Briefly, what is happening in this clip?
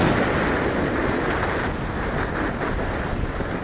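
Onboard audio of an electric RC model plane coming in to land.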